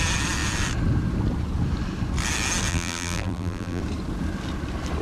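A boat's outboard motor runs steadily at trolling speed as a low rumble, with wind buffeting the microphone. Two short bursts of hiss, each about a second long, come at the start and near the middle.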